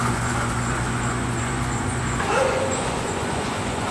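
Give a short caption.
A dog making faint vocal sounds.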